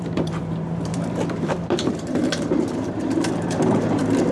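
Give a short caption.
Wheels of a rolling cooler rattling and grinding over concrete as it is pulled along, with many small clicks and knocks.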